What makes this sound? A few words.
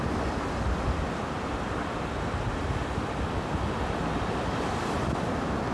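surf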